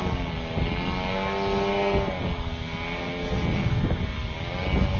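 Hangar 9 Timber 110 RC plane's motor and propeller droning overhead, the pitch rising and falling as it flies, with wind buffeting the microphone.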